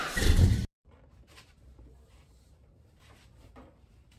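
A loud, full sound cuts off abruptly just under a second in. It gives way to faint, intermittent rubbing and knocking handling noises.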